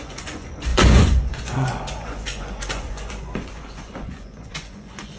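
A single loud bang about a second in, with a short ringing tail, followed by scattered light clicks and taps.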